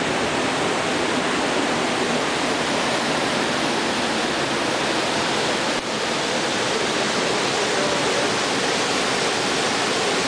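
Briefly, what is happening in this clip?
Steady rush of water from a river cascade, a dense even roar that holds level throughout.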